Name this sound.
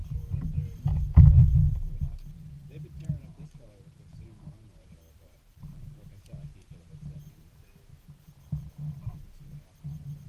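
gear handling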